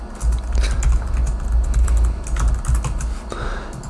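Computer keyboard typing: a run of irregular key clicks as a line of code is typed.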